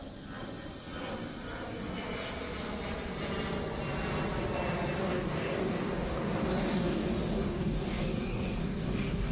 大牛稠, 桃園市大園區 - Near the airport runway
Near the airport runway, Cicada and bird sound, The plane flew through